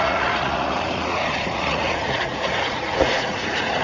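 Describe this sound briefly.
Helicopter in flight: steady rotor and engine noise.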